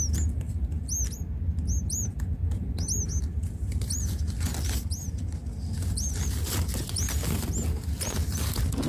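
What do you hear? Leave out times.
Nestling songbirds begging in the nest.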